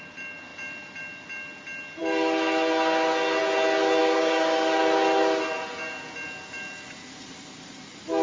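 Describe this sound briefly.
Diesel freight locomotive's multi-note air horn sounding the grade-crossing signal: long, long, short, long.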